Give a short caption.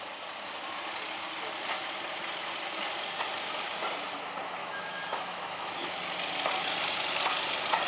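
A rake of British Rail Mark 1 passenger coaches rolling past. The wheels rumble on the rails with a run of regular clicks as they cross the rail joints.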